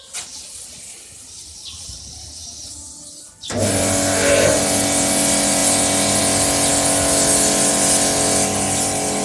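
A self-service car wash machine's high-pressure pump starts suddenly about three and a half seconds in as the gun is triggered. It then runs steadily, a hum under the loud hiss of high-pressure foam spraying from the gun onto the van.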